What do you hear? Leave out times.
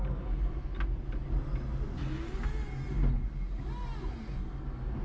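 A 5-ton electric forklift's motors whine, rising and falling in pitch as the truck drives and maneuvers, over a steady low hum. A few light clicks and knocks come through as well.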